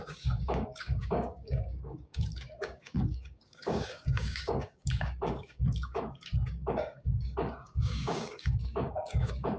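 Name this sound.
eating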